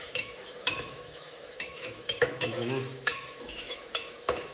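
A metal spoon stirring chopped onions frying in an aluminium pressure cooker. The spoon scrapes and knocks against the pot about eight times over a faint sizzle.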